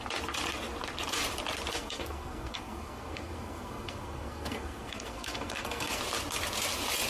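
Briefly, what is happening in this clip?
Baking paper crinkling and rustling in irregular bursts as it is peeled off a large baked sandwich loaf, with small clicks of handling.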